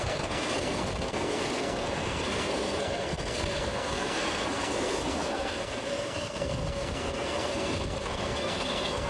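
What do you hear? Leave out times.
Loud freight train rolling past at speed, its steel wheels clacking on the rails, with a steady whine running underneath.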